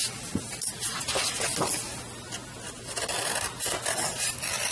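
Scissors cutting through folded paper in a string of short, irregular snips, with the paper rustling between cuts.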